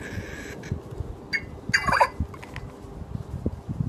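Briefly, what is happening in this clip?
Plastic syringe being worked in the neck of a bottle to draw up liquid chlorophyll.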